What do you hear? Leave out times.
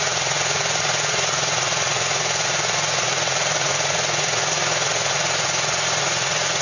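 Gravely L series walk-behind tractor's 7.6 hp single-cylinder engine running steadily with a rapid, pounding chug.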